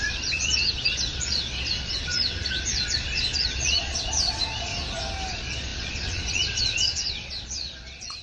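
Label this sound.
birds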